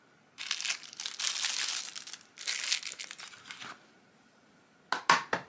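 A cardboard knife box being slid open and the knife unpacked, with two stretches of rustling and crinkling packaging, then a few sharp clicks near the end.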